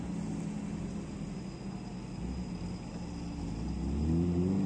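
Off-road 4x4 engines running under load during a tow-rope recovery from a muddy rut, revving up with a rising pitch from about three and a half seconds in.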